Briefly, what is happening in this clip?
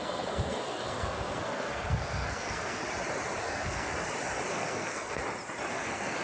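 Rushing river water, a steady hissing wash, with low thumps and rumble of wind buffeting the microphone.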